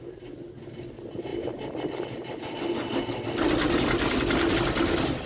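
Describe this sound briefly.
Cable car cabin riding along its haul cable.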